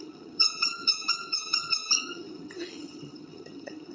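Squeaker inside a fabric dog toy squeezed rapidly: about seven short, high squeaks in quick succession, roughly four a second, stopping just after two seconds in.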